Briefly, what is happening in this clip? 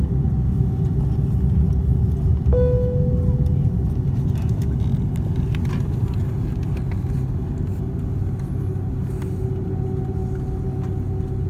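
Airliner cabin noise while taxiing: the jet engines run as a steady low rumble with a held hum.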